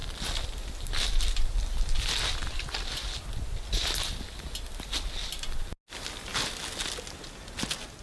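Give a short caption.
Twigs burning in a Solo Stove wood-gas camp stove.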